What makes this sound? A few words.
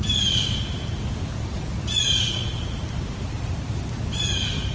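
animal call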